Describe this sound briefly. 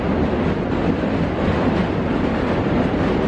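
New York City subway train crossing the Manhattan Bridge overhead, its wheels rolling over the steel bridge structure with a loud, steady rumble.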